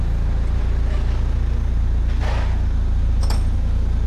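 Car engine idling steadily, a low even drone. A short hiss comes about halfway through, and a sharp metallic click follows a second later.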